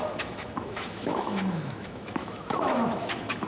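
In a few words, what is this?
tennis rally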